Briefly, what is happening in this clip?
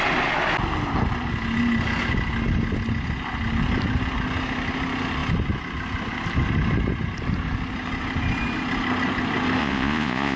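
Engines of off-road 4x4 vehicles working over a steep dirt slope, engine speed rising and falling.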